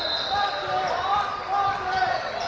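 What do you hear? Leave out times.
Basketball game in a large gym: many voices talking and calling out from the sidelines, with short high squeaks several times and the ball bouncing.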